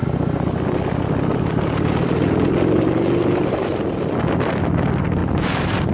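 Motorcycle engine running steadily while riding, its pitch rising slightly about two and a half seconds in, with wind noise on the microphone.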